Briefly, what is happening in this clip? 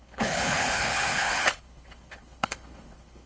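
Cordless screw gun unscrewing the handle screws from a refrigerant charging manifold's valves.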